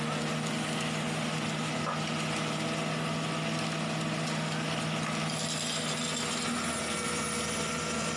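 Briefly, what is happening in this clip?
Diesel engine of a self-loading concrete mixer running steadily, a constant low drone.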